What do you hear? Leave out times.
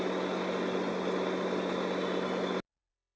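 An engine runs steadily with a constant low hum, heard from inside a car's cabin on a car ferry.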